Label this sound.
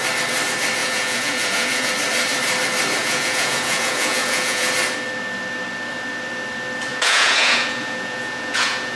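welder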